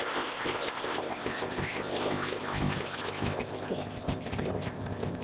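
Hot tub water splashing and churning, with many small irregular splashes and crackles.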